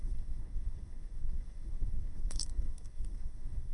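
A pause with no speech: a steady low hum runs under everything, with a few faint short clicks near the start and once more about two and a half seconds in.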